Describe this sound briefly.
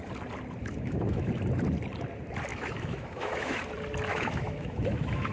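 Water sloshing and splashing as a person wades through shallow water and hauls a fishing net up out of it, in uneven surges.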